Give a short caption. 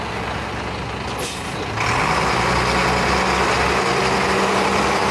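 Work trucks and a crew bus driving past on a dirt road.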